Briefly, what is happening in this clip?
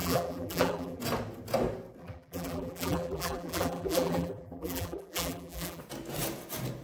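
Drawknife scraping and shaving bark off the live edge of a wooden board in quick, uneven strokes with short pauses.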